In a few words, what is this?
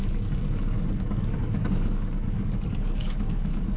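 track loader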